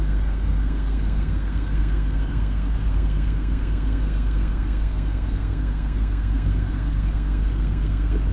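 Steady low rumble and hiss with a faint steady tone, unchanging throughout, with no distinct calls or knocks standing out.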